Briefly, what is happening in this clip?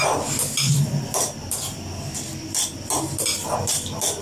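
Boiled sweet potato being mashed with a spoon in a glass bowl: irregular clinks and scrapes of the spoon against the glass, with soft repeated pressing strokes.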